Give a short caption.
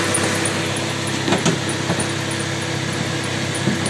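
Toyota Tacoma pickup's engine idling steadily.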